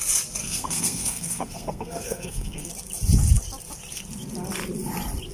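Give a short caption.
Domestic chickens clucking softly as they forage.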